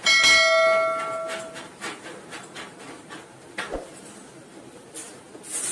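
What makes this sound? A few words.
metal tool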